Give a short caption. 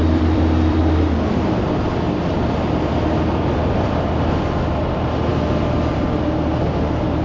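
Semi truck's diesel engine pulling on the road with a steady low drone.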